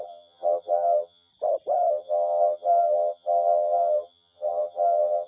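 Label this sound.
dove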